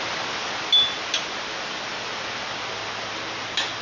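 A few sharp clicks over a steady hiss from handling the metal wheeled log frame and its bungee cords: a short ringing clink about a second in, another click just after, and a third near the end.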